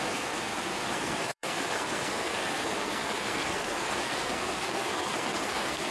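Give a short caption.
Shallow river gurgling and rushing steadily over rocks and small rapids.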